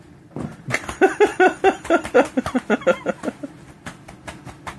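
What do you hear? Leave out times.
A litter of kittens scampering and landing on a carpet mat as they leap at a wand toy: many small, irregular taps and soft thumps.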